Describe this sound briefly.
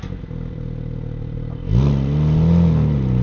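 Porsche 718 Cayman GTS 4.0's naturally aspirated 4.0-litre flat-six.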